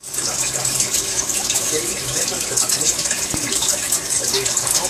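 Eastern box turtle munching lettuce: a steady, crisp crackle of fine ticks, with one sharp click about three and a half seconds in.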